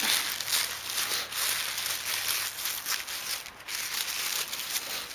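Crinkling and rustling as lace trims are handled and the next one is picked out, a dense run of small irregular crackles.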